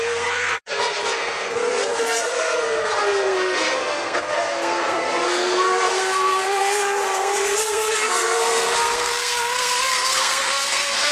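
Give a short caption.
Formula One car engines running at high revs, the pitch falling in steps as the cars brake and downshift for the corner and climbing again as they accelerate away, over and over.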